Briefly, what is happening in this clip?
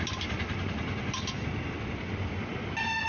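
Steady road traffic running past, with vehicle horns honking several times.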